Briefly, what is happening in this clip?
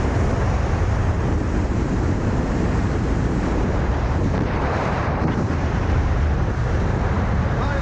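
Steady, loud wind rushing over a camera microphone during a tandem parachute descent under an open canopy.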